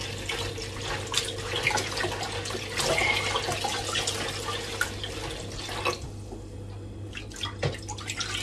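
Kitchen tap running into a stainless steel sink while wet wool knits are rinsed under it; the flow stops about five and a half seconds in, leaving a few faint drips and splashes as the wool is squeezed in the water.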